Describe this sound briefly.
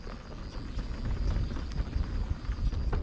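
Yeti SB150 mountain bike riding down a dirt singletrack.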